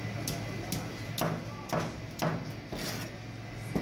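Knife scraping scales off a large red snapper held up by the tail: a run of sharp scraping strokes, about two a second. Near the end there is one more knock as the fish is laid down on the wooden board.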